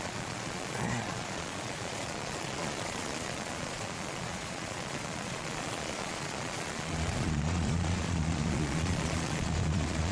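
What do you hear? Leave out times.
Heavy rain pouring steadily, an even hiss.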